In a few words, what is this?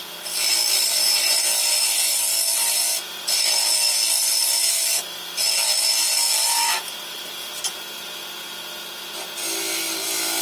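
wood lathe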